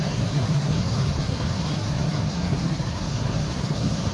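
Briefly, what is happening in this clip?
Bus engine running steadily while driving, heard from inside the cab, with the hiss of tyres on a wet road.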